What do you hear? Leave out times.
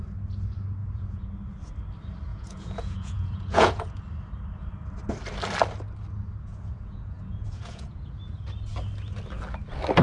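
Clicks and knocks of small hardware and tools being handled on a workbench.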